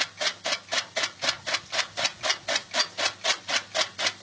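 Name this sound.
rubbing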